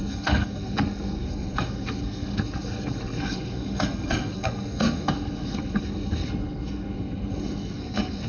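Irregular light clicks and knocks from objects being handled, in small clusters, over a steady low hum.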